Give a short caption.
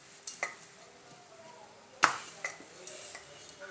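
Wooden rolling pin working a roti on a stone rolling board: scattered light knocks and clicks as the pin rolls, lifts and comes down on the stone, with a faint steady hum underneath.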